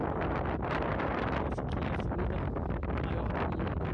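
Strong wind buffeting the microphone: a steady, loud rumble of wind noise.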